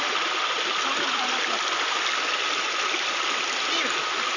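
Small rocky creek running steadily over stones, a constant rushing, with a thin steady high tone behind it.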